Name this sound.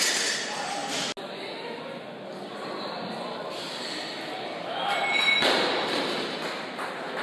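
barbell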